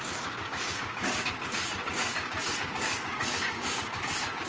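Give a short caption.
Miniature walking-tractor model's motor running steadily while it belt-drives a toy chaff cutter that chops grass.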